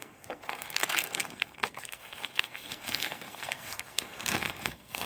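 Clear plastic packaging bag crinkling and rustling in irregular bursts, with sharp crackles, as it is opened and a paddleball paddle is pulled out of it.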